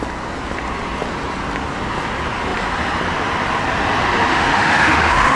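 A car approaching along the street, its tyre and engine noise growing steadily louder and peaking near the end.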